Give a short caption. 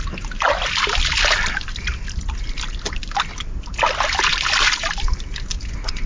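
Hands sloshing and splashing in a shallow pool of water while washing something, in a few short bouts.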